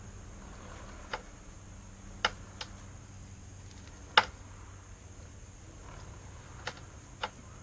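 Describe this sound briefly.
Irregular sharp clicks, about eight.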